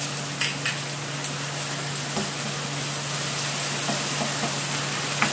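Shrimp paste, onions, tomatoes and garlic sizzling in oil in a wok, stirred with a wooden spatula that taps and scrapes against the metal pan every so often.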